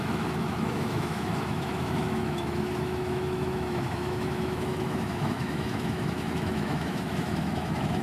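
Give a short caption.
Tractors (Deutz-Fahr Agrotron and New Holland TM155) running under load as they pull Massey Ferguson 185 square balers through barley straw. There is a steady engine and machinery drone with a constant whining tone that dips briefly now and then.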